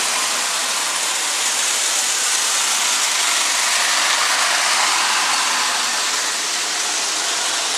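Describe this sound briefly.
Prewar Lionel tinplate toy train running on its track: a steady whir and rattle of the locomotive's motor and the wheels on the metal rails, rising and falling gently in loudness as the train laps the loop.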